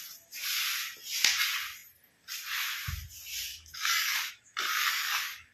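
A hand rubs and mixes sugar into grated coconut in a steel plate, in repeated strokes of about one a second.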